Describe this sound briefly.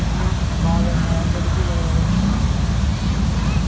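A Ford SVT Lightning's supercharged V8 and a Mustang's engine idling at the drag-strip start line.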